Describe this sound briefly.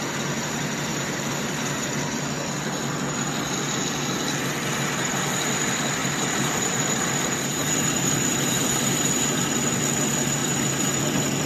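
A few light clicks and knocks.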